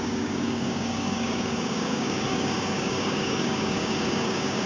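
A 40 hp belt-driven cattle feed pulverizer grinder running at full speed, a loud steady rushing with a constant hum in it.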